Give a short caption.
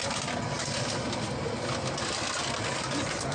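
Indistinct voices of other passengers in a train carriage, with frequent clicks and rustles from the camera being handled and a faint steady tone.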